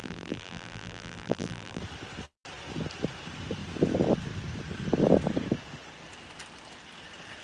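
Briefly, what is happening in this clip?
Wind buffeting a phone's microphone in irregular low gusts, over faint distant street traffic.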